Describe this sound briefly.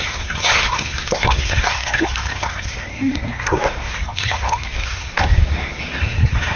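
Water splashing and trickling as clothes are rinsed by hand in pond water. The cloth is dipped, swished and lifted so that water pours off it, with irregular small slaps and splashes throughout.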